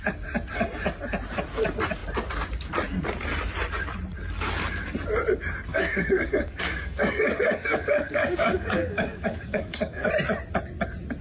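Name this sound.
laughter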